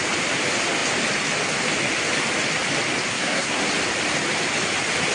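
Heavy tropical downpour: rain falling hard and steadily, an even, unbroken hiss.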